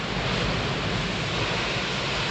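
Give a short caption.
Ocean surf breaking and washing up the shore.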